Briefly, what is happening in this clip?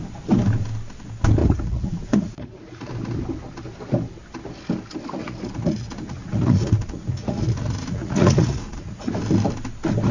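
Open-air noise on a small boat at sea: uneven wind and water noise that swells and dips, over a low steady hum, with scattered knocks.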